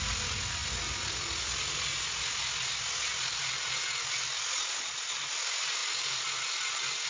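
Stick (arc) welding overhead on a steel gate rail bracket: a steady crackling hiss that fades out near the end as the arc is broken.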